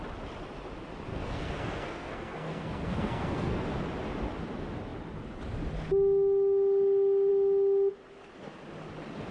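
Waves washing on jetty rocks, then a loud horn blast about six seconds in: one deep, steady tone held for about two seconds and cut off sharply.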